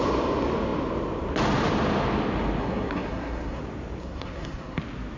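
Two loud bangs about a second and a half apart, each dying away slowly in a long echo, followed by three faint sharp knocks.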